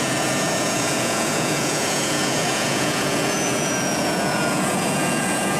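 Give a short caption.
CNC wood router's spindle cutting a groove into a wooden door panel: a steady high whine over the rasp of the bit in the wood.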